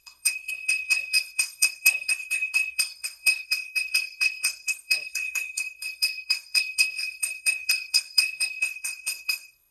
Sound effects > Other
Glass applause 8
applause, clinging, FR-AV2, glass, individual, person, Rode, single, solo-crowd, stemware, wine-glass, XY